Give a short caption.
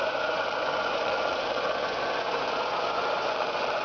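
Four-cylinder engine of a 1979 Plymouth Arrow pickup idling steadily, heard close up under the open hood.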